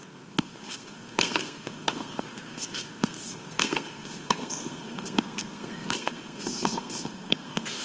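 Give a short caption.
Tennis balls being struck and bouncing on a court in an ongoing exchange.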